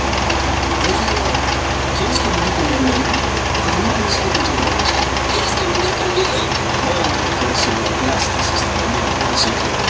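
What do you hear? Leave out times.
Film soundtrack playing from a television speaker and picked up in the room: soft, indistinct voices over a steady low hum.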